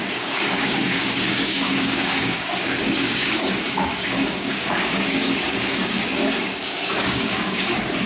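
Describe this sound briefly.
Water running steadily in a small tiled room, with a steady low hum underneath.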